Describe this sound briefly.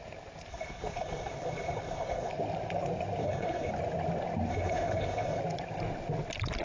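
Muffled underwater sound through a sealed camera housing: scuba divers' exhaled bubbles gurgling in three long bursts.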